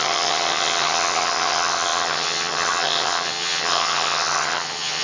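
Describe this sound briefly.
Shop-Vac wet/dry vacuum running loud and steady, a steady motor hum under a rushing hiss of air that shifts in texture a few times.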